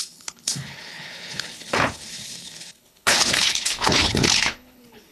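A loud crash of something smashing and shattering, like breaking glass, starting about three seconds in and lasting over a second. It is preceded by a few sharp clinks and a single hit about two seconds in.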